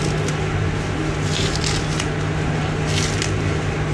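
Packing tape and plastic wrap on a parcel being picked at and torn open by hand: a few short rips and crinkles over a steady low hum.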